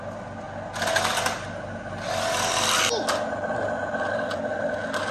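Small electric motors of a toy RC stunt car whirring, first in two short spurts and then running steadily with a thin high whine.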